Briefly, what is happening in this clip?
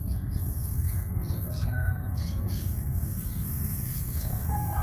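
Birds calling here and there over a steady low rumble and high hiss, with dry straw rustling and crackling as it is heaped by hand.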